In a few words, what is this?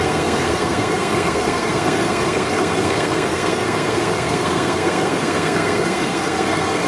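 rain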